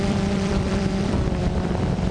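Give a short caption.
DJI Phantom 2 quadcopter's motors and propellers buzzing, recorded by the camera on the drone itself, with wind on the microphone.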